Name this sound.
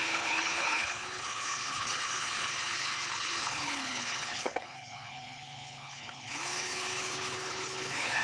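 RC excavator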